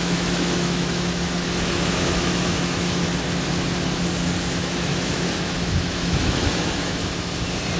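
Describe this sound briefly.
Small sea waves washing onto a sandy beach, with wind on the microphone. A steady low hum runs underneath.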